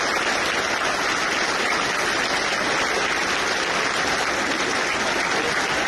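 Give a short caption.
Thousands of people in a stadium crowd applauding at length, a dense, steady clapping that never lets up.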